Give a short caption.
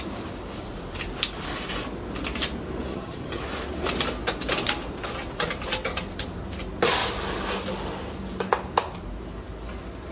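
Small metal trowel scooping wet concrete mix with gravel, scraping and clinking irregularly.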